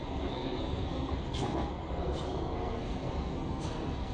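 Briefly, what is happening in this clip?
British Rail Class 315 electric multiple unit heard from inside the front carriage while running, a steady rumble from the wheels and running gear. A few sharp clicks are heard over it.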